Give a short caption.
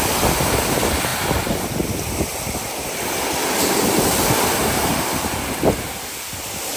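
Sea waves surging and breaking on a rocky shore, with wind buffeting the microphone.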